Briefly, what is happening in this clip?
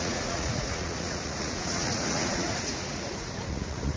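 Sea waves breaking and washing over a rocky shore: a continuous rushing surf that swells and eases as the waves come in, louder a couple of times.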